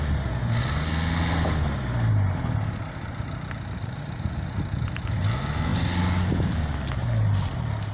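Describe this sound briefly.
Dacia Duster SUV's engine revving up and down in repeated surges as it crawls under load over a rocky slope.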